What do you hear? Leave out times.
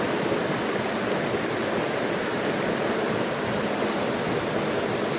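Shallow, rocky stream flowing over stones and small rapids: a steady, even rush of running water.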